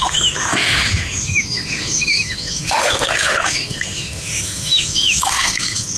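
Water dripping and trickling off a wet gill net as it is lifted out of the water, many small drops plinking onto the surface. Brief splashes come about half a second in, around two and a half seconds in (the loudest), and near the end.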